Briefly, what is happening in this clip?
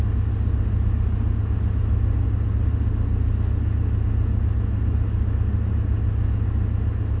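Steady low rumble of running machinery, a continuous drone without change and without distinct tool clicks.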